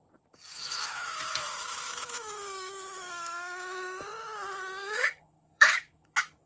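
Thick liquid and air squeezed out through the snipped neck of a rubber balloon: a long squeal lasting about five seconds, its pitch wavering and rising as the balloon empties, then two short squelches near the end.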